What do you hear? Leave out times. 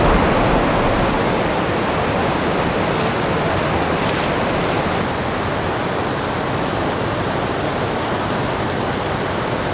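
Steady rush of creek water running over rock rapids.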